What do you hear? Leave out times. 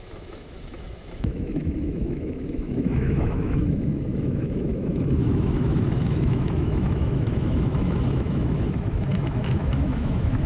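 Dog sled travelling over a packed snow trail: a noisy rumble and hiss of the runners.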